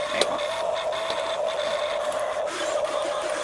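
Electric gear motors of Huina RC excavators whining steadily as the booms and buckets move, with a few small clicks and one sharper click under half a second in.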